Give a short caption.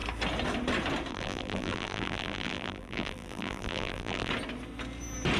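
Cat 314E excavator ripping extremely hard rock with a single-shank ripper tooth: irregular grinding and scraping of the shank against the rock, broken by sharp cracks as the rock gives. Under it runs the diesel engine working under load.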